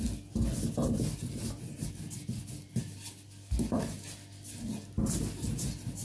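Wooden rolling pin rolling out dough on a floured cloth-covered surface: rubbing and rolling noise with irregular dull knocks as the pin is pushed and repositioned.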